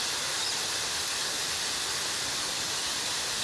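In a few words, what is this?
flowing water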